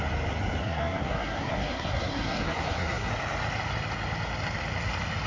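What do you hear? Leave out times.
Kenworth T680 semi tractor's diesel engine running steadily as the tractor, with no trailer, drives away.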